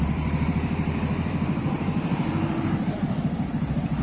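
Diesel engine of a heavy cargo truck running at low speed as it pulls past close by, a low, even throb.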